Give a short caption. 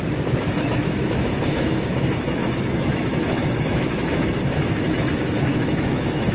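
Long freight train of open-top steel wagons rolling past close by: a steady loud rumble of wheels on rail, with a few sharp clanks.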